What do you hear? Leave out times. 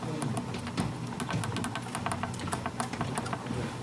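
Quick, uneven runs of small key clicks over a low steady hum.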